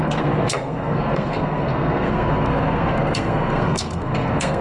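Click-type torque wrench tightening the cylinder-head studs of an air-cooled VW Type-1 engine to 20 foot-pounds, giving several sharp, irregularly spaced clicks over a steady low hum.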